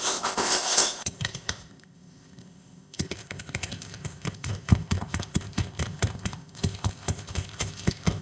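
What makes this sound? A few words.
fork whisking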